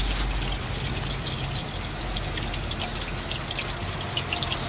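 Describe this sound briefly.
Small water fountain trickling and dripping, over a steady low rumble.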